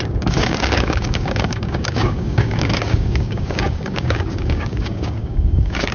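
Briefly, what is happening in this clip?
Handling noise: crinkling and rustling of packaging with scattered clicks and knocks as a delivery order is taken from a car's back seat.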